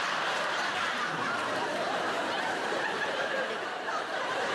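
Theatre audience laughing, the laughter easing off slightly towards the end.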